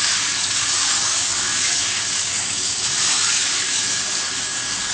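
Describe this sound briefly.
Water from a hand shower on a hose spraying steadily onto a wet Lhasa Apso's coat and splashing onto the grooming table as the shampoo is rinsed out.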